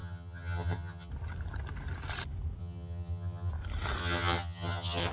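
Bird seed being poured from a plastic bag into a wooden hopper feeder: the bag rustles and the seed scrapes. It comes in two stretches, the second louder, near the end, over a steady low rumble.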